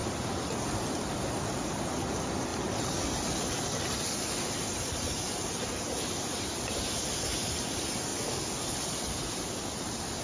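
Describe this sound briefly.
Steady rushing roar of a nearby waterfall, with a few light clicks.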